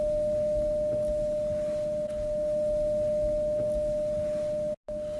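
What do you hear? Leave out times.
Pure sine-wave tone at about 600 Hz, held steady.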